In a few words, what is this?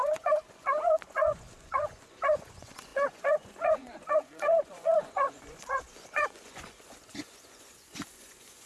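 beagle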